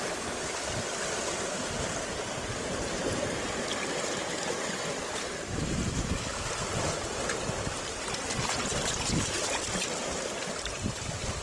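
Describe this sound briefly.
Sea water washing and trickling over shoreline rocks, a steady rushing sound.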